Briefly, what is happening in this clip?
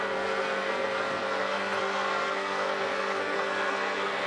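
Pump of a hydraulic mixer for non-autoclaved aerated concrete running at a steady pitch, pushing the mix through a hose into a panel form.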